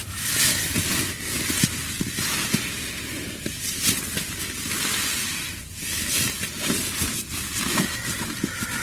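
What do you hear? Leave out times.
Nylon shell of a Marmot CWM down sleeping bag rustling continuously as it is stuffed by hand into its stuff sack, with frequent sharper crinkles.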